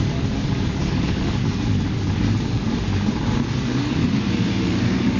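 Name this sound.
motorcycle engine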